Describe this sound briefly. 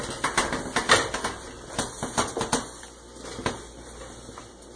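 A cloth wiping and rubbing over a freshly polished stove top and its control panel, with irregular light clicks and knocks as the hand works.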